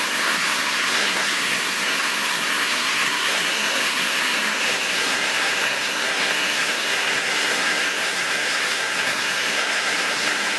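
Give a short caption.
Steady driving noise from beneath a moving Chevrolet Silverado 2500HD pickup, picked up at the spinning driveshaft where it leaves the transfer case: a loud, even rush of road and wind noise with a thin whine that drifts slightly in pitch as the speed changes. No knock is heard.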